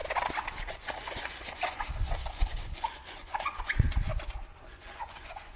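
A sponge scrubbed over a foam-covered alloy wheel rim: irregular short wet squeaks and rubbing, with two dull low thumps about two and three and a half seconds in.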